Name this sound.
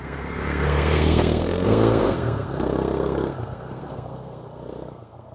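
motorcycle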